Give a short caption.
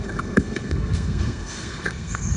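A cat rubbing and bumping against the phone right at the microphone: a low rumble of contact noise with scattered taps and knocks.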